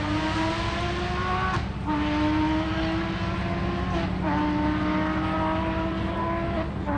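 Porsche 911 GT3 rally car's flat-six engine accelerating hard away through the gears. The note climbs steadily, broken by three quick upshifts about two and a half seconds apart.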